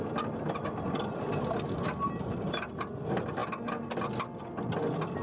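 Steel wheels of a small passenger car on 2 ft gauge narrow-gauge track clattering and clicking rapidly over the rail joints as the car rolls along, its body and fittings rattling, behind a battery-electric locomotive.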